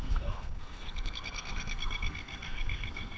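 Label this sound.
wind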